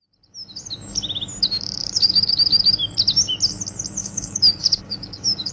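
Songbirds chirping and trilling in quick, high-pitched phrases, starting about half a second in.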